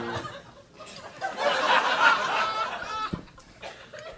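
Audience laughing at a punchline. The laughter swells about one and a half seconds in and dies away, after the tail of a sung chord fades at the start.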